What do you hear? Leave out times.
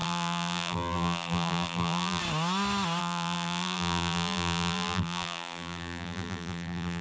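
Chainsaw cutting into a tree trunk at full throttle, its revs dipping again and again under load.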